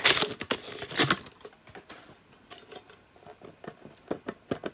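Packaging rustling and tearing in two loud rips within the first second and a half, followed by a run of small clicks and taps as trading cards are handled.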